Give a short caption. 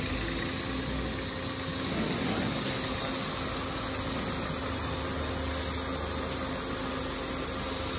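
Pressure washer running steadily, its jet of water hissing against the fins of a Komatsu D155 bulldozer radiator core to flush out packed dirt, over the steady running of the washer's motor.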